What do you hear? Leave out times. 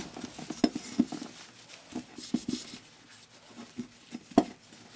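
Gloved hands working on a lawn tractor transaxle: a rag rubbing and wiping the greasy metal housing, with scattered clicks and knocks of the metal parts being handled.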